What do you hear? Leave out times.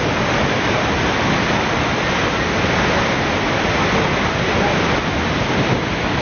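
Iguazu Falls: the loud, steady rush of a large waterfall.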